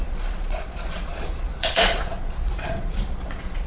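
A kitchen knife cutting and prying coconut flesh out of its shell, with small scrapes and clicks and one sharp knock about two seconds in.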